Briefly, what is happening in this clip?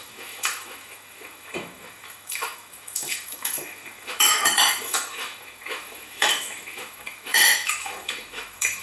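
Metal fork clinking and scraping against a ceramic salad bowl while cucumber salad is picked up, in scattered short strokes.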